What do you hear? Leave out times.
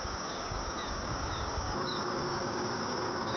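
A steady, high-pitched, continuous insect chorus.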